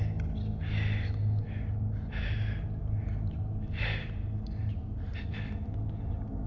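A person gasping for breath, with a harsh breath about every second and a half. A low steady hum runs underneath.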